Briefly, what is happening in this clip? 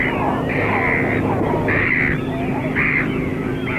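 A flock of birds calling.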